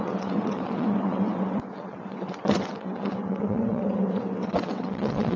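Electric unicycle riding a dirt trail: tyre rolling noise and a steady low hum, with sharp knocks from bumps about two and a half and four and a half seconds in.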